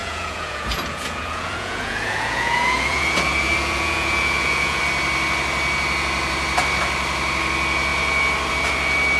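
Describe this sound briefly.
Front-loader garbage truck's engine running with a steady high whine from its hydraulics as the arms bring the carry can down.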